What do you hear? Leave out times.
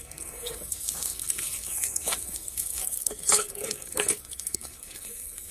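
Hand water pump being worked, water splashing from its spout onto the concrete apron, with irregular knocks and clicks from the pump.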